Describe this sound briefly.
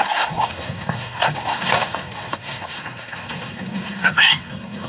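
Plastic freezer-lid handle being pressed and fitted into place.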